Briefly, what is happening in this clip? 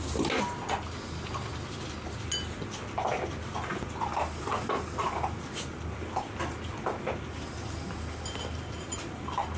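Golden retriever puppies eating kibble from metal and ceramic bowls on a hard floor: irregular clinks and knocks of the bowls, some with a brief metallic ring.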